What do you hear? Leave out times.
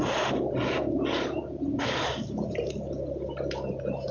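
Dogs snuffling and sniffing hard with their noses pushed into a field-mouse burrow, in a run of short, quick bursts.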